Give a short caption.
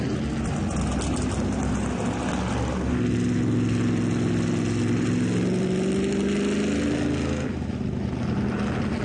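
Supermodified race car engines running loud, their pitch rising and falling again and again as the throttle opens and closes.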